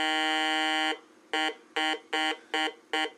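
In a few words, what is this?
metal detector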